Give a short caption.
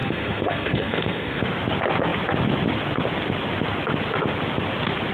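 Pet rats wading and dipping their heads for peas in shallow water in a plastic pool: faint, irregular small splashes and taps, a few sharper ones now and then.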